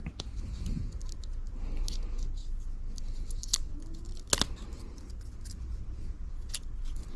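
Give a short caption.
Scattered, irregular sharp clicks and light taps of small tools and parts being handled at a phone repair bench, over a low steady hum.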